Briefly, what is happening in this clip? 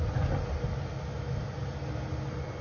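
Kobelco excavator's diesel engine running steadily under work.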